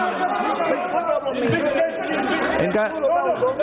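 Many voices talking over one another at once: a commotion of overlapping chatter.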